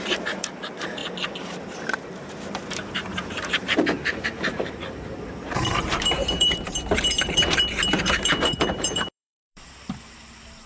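Beagles in a pickup truck's bed, panting and shuffling about with many small clicks and rustles. From about five and a half seconds in there is a high, thin, steady whine that breaks off and on.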